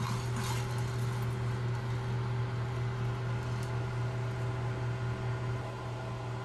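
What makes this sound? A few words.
spatula stirring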